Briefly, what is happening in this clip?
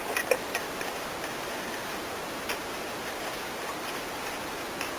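Wire whisk stirring chocolate chips in a steel bowl set over a saucepan as a double boiler.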